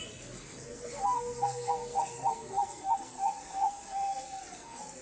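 Zebra dove (Bangkok-bred perkutut) singing: a quick run of about nine short cooing notes, roughly three a second, ending in a longer drawn-out note.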